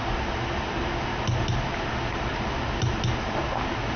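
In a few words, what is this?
computer mouse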